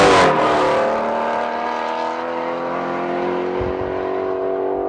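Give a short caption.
Exhaust of a 2016 Ford Mustang Shelby GT350's 5.2 L flat-plane-crank V8, revving up through the gears with the pitch repeatedly climbing and dropping.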